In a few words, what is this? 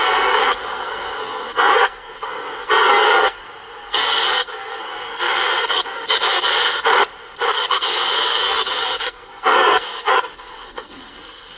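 radio static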